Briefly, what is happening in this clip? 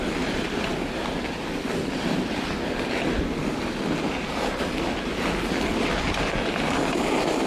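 Mountain bike on Schwalbe Ice Spike studded tires riding over packed snow: a steady rushing noise of tires on snow and wind on the microphone, with scattered clicks and a few louder knocks from bumps in the trail.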